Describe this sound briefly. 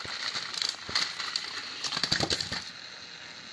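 Small geared motors of battery-powered toy trains whirring steadily as they run on plastic track, with scattered plastic clicks and clatters.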